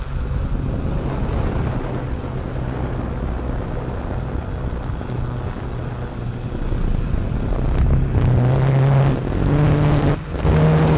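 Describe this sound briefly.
Quadcopter drone's motors and propellers humming steadily, with wind noise on the microphone.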